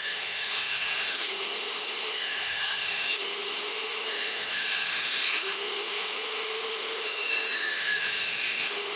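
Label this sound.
die grinder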